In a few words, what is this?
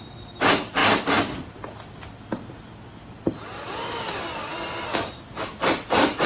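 plywood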